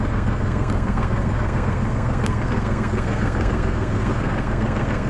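New Holland TC33 compact tractor's diesel engine running steadily with an even hum as the tractor drives along.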